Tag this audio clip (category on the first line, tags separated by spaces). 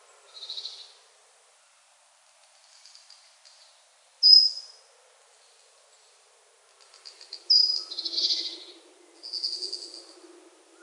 Sound effects > Animals
autumn birdsong isolated birds